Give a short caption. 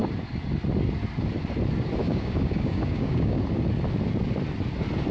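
Diesel passenger locomotive approaching slowly at the head of its coaches, its engine running with a steady low rumble. Wind noise on the microphone is mixed in.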